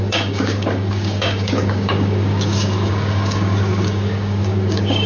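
Wooden spatula stirring a thick coconut-milk chicken stew in a metal pressure cooker, knocking and scraping against the pot in scattered clicks, over a steady low hum.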